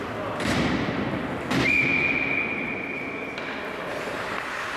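Indoor ice rink with two sharp knocks, like sticks or pucks striking the ice or boards, about a half and one and a half seconds in, followed at once by a referee's whistle: one long steady blast of about two seconds.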